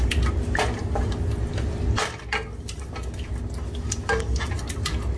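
Wooden spoon stirring and scraping melting butter in an aluminium pot, with irregular clicks and a few sharper knocks of the spoon against the pot, the first of a béchamel roux.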